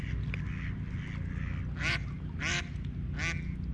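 Waterfowl calling with short nasal calls: a few faint ones, then three louder ones about two-thirds of a second apart from about one and a half seconds in.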